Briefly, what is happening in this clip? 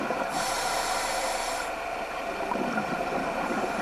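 Scuba diver breathing through a regulator, heard underwater.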